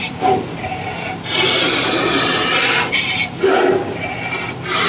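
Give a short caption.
CNC oscillating knife cutter grooving 9mm polyester fibre acoustic board.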